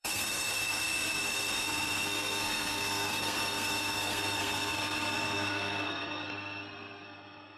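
Extremely loud, overdriven noise with several steady high whining tones, as in a deliberately distorted 'earrape' edit. It drops out for an instant just after the start, runs on evenly, then fades out over the last two seconds.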